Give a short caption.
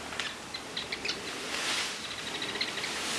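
A dove cooing in repeated phrases of soft, low notes, some short and some drawn out.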